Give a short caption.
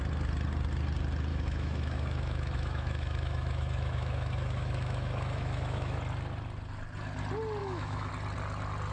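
Engine idling steadily.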